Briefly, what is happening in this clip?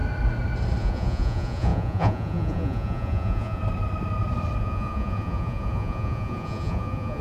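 Sotetsu Series 20000 electric train heard from inside the car: the traction motor and VVVF inverter whine slowly falls in pitch over a heavy running rumble, as the train slows.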